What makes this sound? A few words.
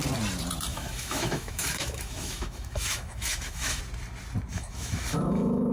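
dog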